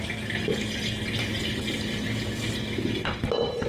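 Rubber spatula scraping brownie batter out of a stainless steel mixing bowl over a steady background hiss, with a knock about a second in. Near the end comes a quick run of clacks and knocks as the metal bowl is set down on the stone countertop and the spatula is laid in the glass baking dish.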